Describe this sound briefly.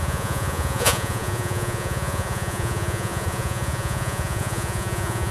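Riding lawn tractor engine (a Troy-Bilt) running steadily.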